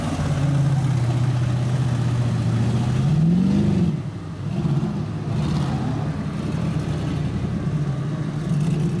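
Pickup truck engine held at high revs as its wheels spin in mud, holding one steady note, then rising in pitch about three seconds in and dropping off suddenly. The engine then runs on unevenly at varying revs.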